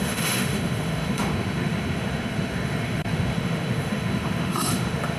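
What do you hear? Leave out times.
Steady low hum with a few sharp clinks and knocks of metal cookware on a stainless steel pan.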